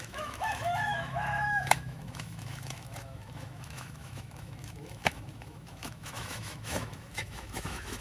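A rooster crows once, starting about half a second in and lasting about a second and a half. Around it, a plastic-wrapped parcel rustles and crinkles with scattered sharp clicks as it is opened by hand.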